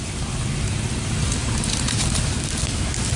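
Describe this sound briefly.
Small wood-and-bamboo fire burning under a coconut shell, a steady low rush with sharp crackles and pops from the burning sticks.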